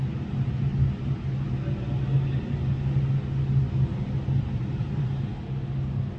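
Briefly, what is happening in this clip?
Steady low hum with a soft rushing noise over it: the ambience of an aquarium gallery, from the tank pumps and ventilation.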